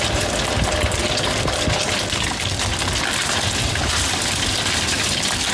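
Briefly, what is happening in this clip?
Food sizzling steadily in hot oil in a wok over a gas burner, with a metal spatula scraping and clicking against the wok now and then.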